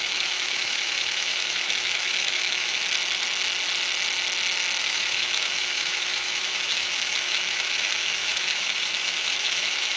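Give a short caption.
A kinetic sculpture's small electric gearmotor turning a large plastic spur gear and a cam-and-lever linkage: a steady, high-pitched mechanical whir of meshing gears.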